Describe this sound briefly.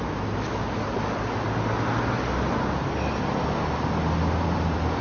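City street traffic: cars driving past in a steady, continuous rumble of engines and tyres.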